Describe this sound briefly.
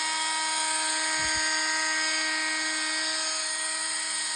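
Dremel MM50 Multi-Max oscillating multi-tool's corded 5-amp motor running free at a steady speed, blade not cutting anything: a steady, high motor whine.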